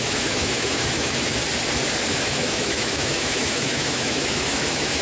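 Steady, even rushing noise with no pitch or rhythm, holding one level throughout.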